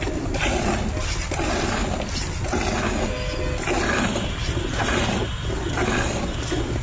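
Hand milking a cow: milk squirting from the teat into a metal pail, a rhythmic hiss about twice a second, one squirt for each squeeze.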